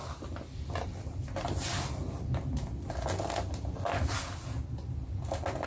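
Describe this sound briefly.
Clumps of baking soda crushed and crumbled between the fingers: soft, irregular crunching and powdery crackling.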